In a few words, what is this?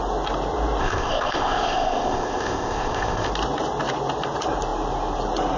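laptop cover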